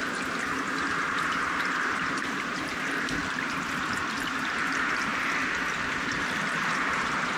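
Mountain creek cascades rushing steadily, faint and even, with no change.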